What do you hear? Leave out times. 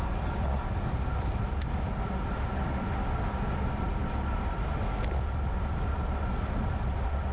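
Steady wind rush and road noise from a road bike ridden at race speed, about 28 mph, heavy and low on the microphone, with a faint steady whir and a few light clicks.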